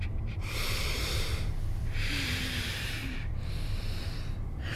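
A man breathing hard through his nose with his mouth taped shut: three long, hissy breaths, over a low steady hum.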